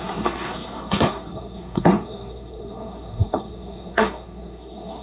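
A few separate sharp taps and knocks, four or five spread over several seconds, against a faint quiet background.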